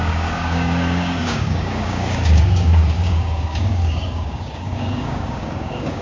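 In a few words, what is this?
vehicle engine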